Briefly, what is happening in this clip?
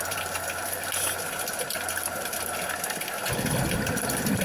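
Scuba breathing through a regulator underwater: a rumble of exhaled bubbles.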